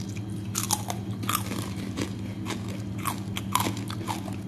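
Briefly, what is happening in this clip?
A person chewing crunchy fried pork rinds and papaya salad.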